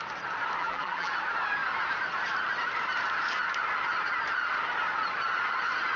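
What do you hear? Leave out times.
A large flock of geese honking continuously, many birds calling over one another in a dense, unbroken din.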